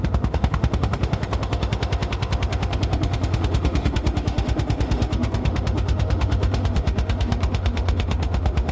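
Eicher 241 tractor's single-cylinder air-cooled diesel engine running hard under load while pulling a disc harrow through soft soil, its exhaust giving rapid, even, loud beats.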